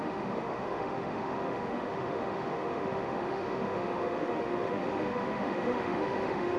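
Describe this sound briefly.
Kowloon–Guangzhou through train, an Re 460-type electric locomotive hauling double-deck coaches, running non-stop through a station at speed. A steady noise of wheels on rails carries faint whining tones, and the level rises slightly as the coaches pass.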